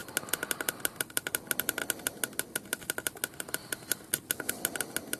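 Small push-button power switch on the Roberts R9974 radio's circuit board being pressed over and over, a fast even run of sharp clicks, about eight a second. The switch is being worked to spread switch cleaner through its contacts, which make only intermittent contact.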